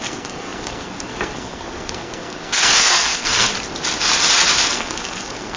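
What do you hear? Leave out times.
Plastic shopping bags rustling and crinkling in irregular bursts as a cat paws, pushes and burrows through a pile of them, with a few quieter stretches between.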